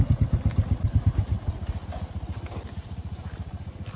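Motorcycle engine running at low speed on a dirt track, its exhaust beating in an even, fast pulse; loudest at first, then fading as the bike pulls away.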